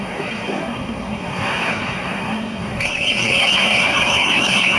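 Helicopter UAV engine and rotor running with a steady hum. About three seconds in, the LRAD 300X speaker on it begins sounding a warbling alert tone, a rapid string of rising chirps about seven a second, as an attention signal ahead of its next broadcast message.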